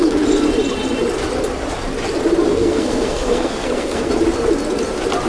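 Domestic pigeons in a loft cooing, several low coos overlapping into a steady, wavering murmur.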